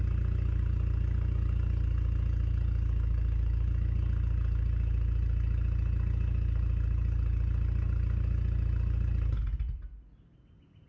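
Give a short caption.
BMW 428i Gran Coupe's turbocharged 2.0-litre four-cylinder, fitted with a DPW exhaust cutout, idling loudly at the tailpipes.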